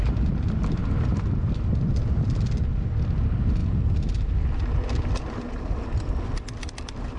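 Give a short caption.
Mountain bike riding a rough dirt trail: wind rushing over the microphone and the tyres rumbling on the ground, with scattered clicks and rattles from the bike.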